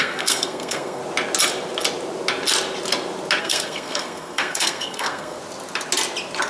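Irregular light metallic clicks and taps, a few a second, as a small pipe wrench is shifted on wood blocks under a shop press ram, over a steady low hum.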